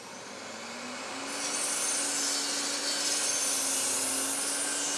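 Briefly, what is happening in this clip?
Evolution sliding mitre saw making two cuts through pine board. Each time the motor spins up with a rising whine.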